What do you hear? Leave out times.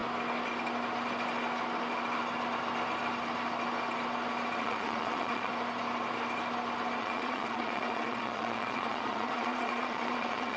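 Metal lathe running at a steady speed while a tool held in its lantern toolpost machines the spinning hub: an even whirr with a constant hum.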